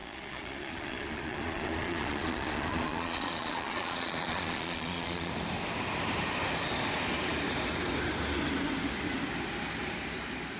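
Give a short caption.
Test train hauled by two Class 37 diesel locomotives, English Electric V12 engines, passing at speed. The sound builds as the leading locomotive approaches and passes, the coaches' wheels run by on the rails, and it fades as the rear locomotive draws away.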